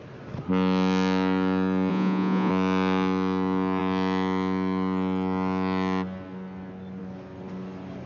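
Ship's horn sounding one long, deep, steady blast of about five and a half seconds, starting about half a second in and cutting off sharply.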